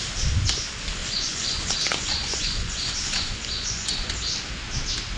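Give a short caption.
Small birds chirping in quick, repeated short notes, over low rumbling noise.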